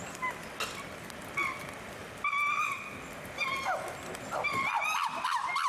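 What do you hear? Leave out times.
Chimpanzees calling in excitement.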